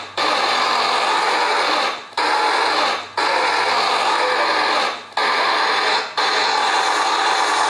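Loud, steady rushing noise from a septic-tank construction video's soundtrack playing on a TV. It drops out briefly five times, each time fading down and then snapping back.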